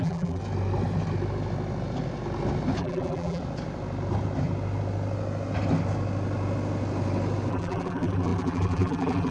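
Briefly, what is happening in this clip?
A JCB 3DX Eco backhoe loader's diesel engine runs steadily as the machine works.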